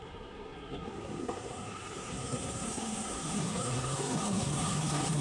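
A train approaching and running into the station, growing steadily louder, with several high tones that glide slowly downward as it slows.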